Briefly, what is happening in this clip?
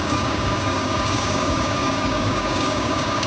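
Salmon fillets searing in a dry nonstick frying pan on a hot electric cooktop.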